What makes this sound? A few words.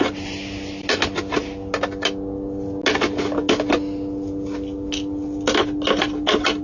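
shape sorter toy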